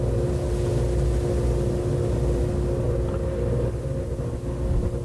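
Steady workshop machine hum: a low rumble with a constant drone over it, from shop machinery running in the background.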